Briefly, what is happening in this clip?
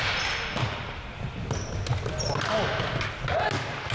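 Ball hockey in a gymnasium: repeated sharp clacks of hockey sticks striking the ball and the hardwood floor, with players shouting, echoing in the large hall.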